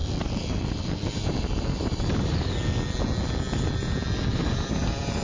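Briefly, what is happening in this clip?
Two-stroke Peugeot moped engine running under way, with wind rushing over the microphone.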